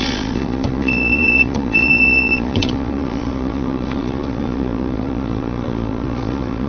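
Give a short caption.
RV generator running with a steady low hum.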